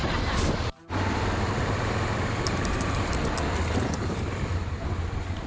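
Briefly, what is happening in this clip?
Police motorcycle engine running with a steady low hum as the bike rides, with road and wind noise picked up by the rider's onboard camera.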